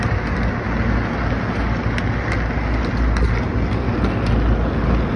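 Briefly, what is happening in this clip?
Electric model train running on its track.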